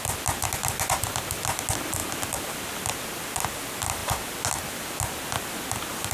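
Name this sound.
nail tapping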